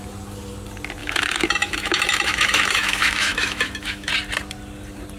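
Live palm weevil grubs poured from a plastic container into an enamel bowl: a dense clattering patter of many small knocks for about three seconds, thinning to a few scattered clicks. A faint steady hum runs underneath.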